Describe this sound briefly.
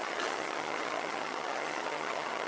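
Steady running noise of a parked coach bus, an even hiss with a faint hum underneath, broken by a few short light clicks or taps.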